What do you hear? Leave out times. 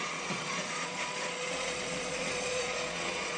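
TackLife 4-inch corded mini circular saw running steadily as it cuts through OSB: an even motor whine over the noise of the blade chewing through the board.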